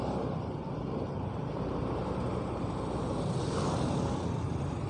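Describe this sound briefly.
A motorbike engine running under way with wind noise on the rider's microphone, a steady rumble and hiss.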